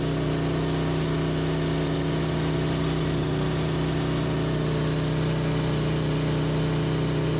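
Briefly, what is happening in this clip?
Sawmill engine running steadily while sawing a hemlock log.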